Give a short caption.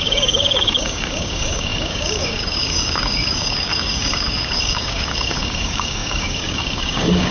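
Night insects chirping in a steady repeating rhythm, over scattered clicks and knocks of wild boar and piglets rooting and feeding.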